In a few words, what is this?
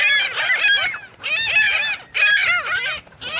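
gull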